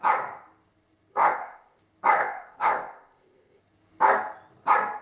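Small house dogs barking: about six short, sharp barks with gaps of half a second to a second, the last four coming in two pairs.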